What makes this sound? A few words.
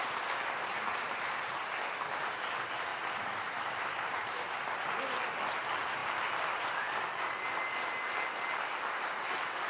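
applause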